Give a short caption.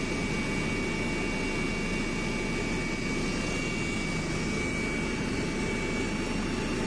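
Aircraft cabin noise in flight: a steady engine drone and rush of air, unchanging throughout, with a few thin steady whines above it.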